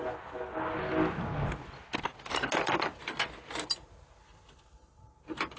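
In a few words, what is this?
ratchet wrench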